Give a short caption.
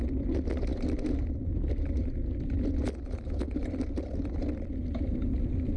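Bicycle rolling fast over a rough dirt forest trail, heard from the handlebars: a steady loud rumble of wind and tyre noise with frequent irregular rattles and knocks as the bike jolts over bumps.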